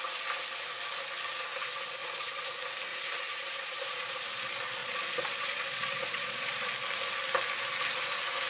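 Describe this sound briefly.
Chopped vegetables sizzling as they fry in hot oil in a pressure cooker, stirred with a ladle, with a few light clicks of the ladle against the pot.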